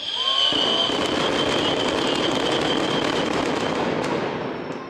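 Fireworks going off in a loud, dense crackling volley with a high whistle running through it. It builds within the first half second and dies away near the end.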